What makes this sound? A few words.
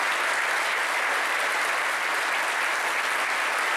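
applause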